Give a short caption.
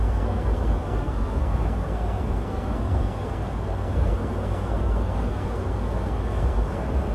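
Steady low rumble of a vehicle driving at highway speed, heard from inside the cabin: engine and tyre noise on a wet, snow-covered road.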